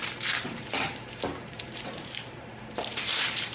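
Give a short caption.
Scattered small clicks, taps and rustles of light-fixture parts being handled, as candle sleeves are fitted over the sockets of a metal pendant light, over a low steady hum.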